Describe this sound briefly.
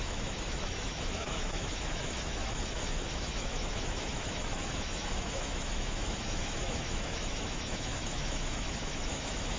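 Steady, loud rush of Snoqualmie Falls, a large waterfall carrying more water than usual from mountain snowmelt.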